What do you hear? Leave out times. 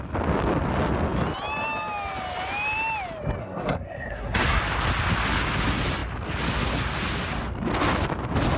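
Wind buffeting the microphone on an open-top vehicle riding over sand dunes.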